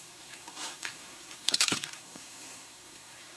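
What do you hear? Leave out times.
Scissors cutting a strip of thermal pad in half: a few sharp clicks and snips.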